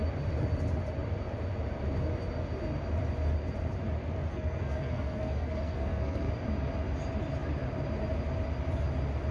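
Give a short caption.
Interior of a low-floor electric city bus driving at steady speed: a constant low road rumble with a steady whine over it, and no engine note.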